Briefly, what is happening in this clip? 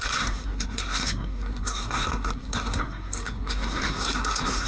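Thin Bible pages rustling and crinkling as they are turned by hand.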